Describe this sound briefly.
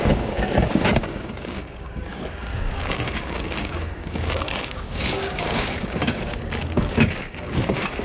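Hands rummaging through a bin of assorted secondhand goods: irregular clattering, knocking and rustling as items are shifted and picked over.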